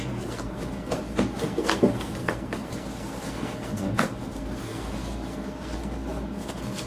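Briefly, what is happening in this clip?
Cardboard rifle box being closed and handled on a desk: scattered knocks and rustles of the cardboard lid and flaps.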